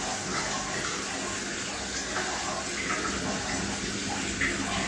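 Steady running and trickling water in a fish tank, with a faint constant hum underneath.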